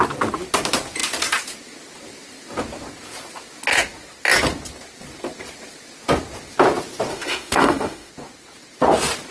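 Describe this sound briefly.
A series of irregular knocks and thuds, some single and some in quick clusters, as of things being struck, set down or handled.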